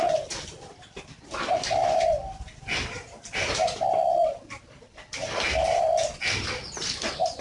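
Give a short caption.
Spotted doves cooing.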